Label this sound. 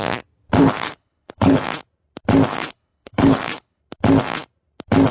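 fart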